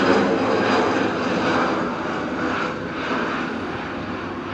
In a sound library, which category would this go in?
Sound effects > Other mechanisms, engines, machines